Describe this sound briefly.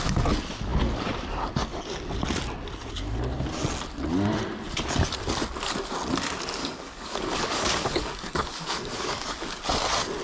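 A dirt bike being rolled slowly down a steep rocky slope with no engine heard: tyres and boots crunch through dry fallen leaves, with irregular knocks on rocks.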